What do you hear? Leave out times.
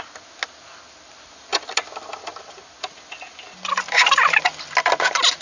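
Sheet-metal casing of a Tascam DA-30 mkII DAT deck being handled and fitted back together: scattered clicks.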